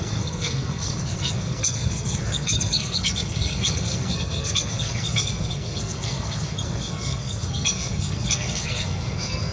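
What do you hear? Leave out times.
Lesser whistling ducks calling: many short, high whistles repeated throughout, thickest in two spells, over a steady low rumble.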